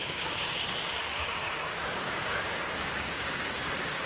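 Three-rail O-gauge model trains running on the layout track, a steady metallic rattle of wheels and geared drive as a train passes close by.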